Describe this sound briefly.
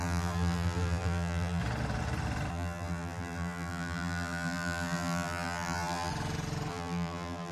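Small single-cylinder engines of two-wheel tractors (motokultivators) pulling trailers, chugging as they drive past one after another; the sound swells and fades several times as each one nears and passes.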